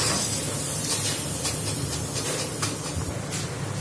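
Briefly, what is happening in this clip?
Hot oil sizzling and crackling in an iron kadai.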